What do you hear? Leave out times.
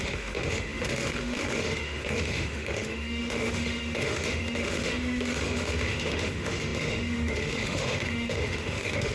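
Electric hand mixer running steadily at speed, its twin wire beaters whisking a mixture and clattering and scraping against the sides of a plastic bowl.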